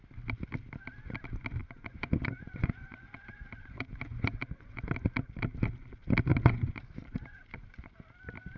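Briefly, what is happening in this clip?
Mountain bike clattering and rattling as it rides fast down a rough dirt forest trail, with irregular bursts of knocks and jolts over a low rumble of tyres on dirt.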